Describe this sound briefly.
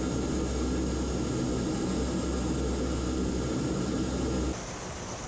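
Four Allison T56 turboprop engines of a Lockheed C-130 running on the ground: a loud, even drone with a deep rumble and a steady whine, heard inside the cockpit.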